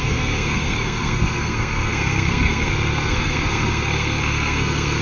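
New Holland 4710 Excel 4WD tractor's diesel engine running steadily under load as it works through a flooded, muddy paddy field, heard from a distance as a low, even rumble.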